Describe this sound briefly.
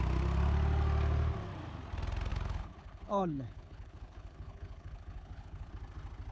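Ghazi farm tractor's diesel engine working under load as it pulls a cultivator through dry soil, a steady heavy drone.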